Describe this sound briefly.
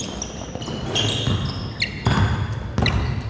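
A basketball being dribbled on a hardwood gym floor, with irregular thuds, and sneakers squeaking on the wood.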